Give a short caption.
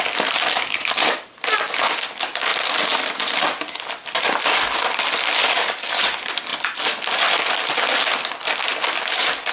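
Shiny gift-wrap paper crinkling and crackling in irregular bursts as a Siberian husky bites and paws at it, tugging to tear the present open; the paper is tough and hard to rip.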